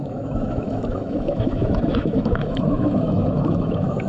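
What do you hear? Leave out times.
Scuba divers' exhaled bubbles rushing and gurgling, recorded underwater as a continuous muffled wash.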